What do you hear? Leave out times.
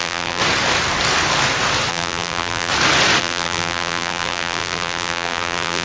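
Plastic tarpaulin and plastic sheeting rustling and crinkling as a dancer moves inside them, swelling and easing off in waves.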